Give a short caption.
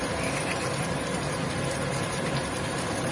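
Meat curry in a thick tomato sauce simmering in a nonstick frying pan on the hob: a steady low hum and bubbling hiss that holds even throughout.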